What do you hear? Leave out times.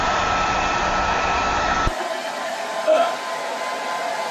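Hair dryer blowing steadily.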